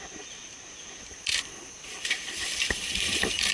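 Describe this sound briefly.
Steady high-pitched drone of insects in summer woodland.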